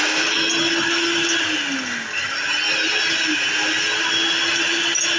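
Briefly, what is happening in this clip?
Electric hand mixer beating eggs and powdered sugar in a glass bowl.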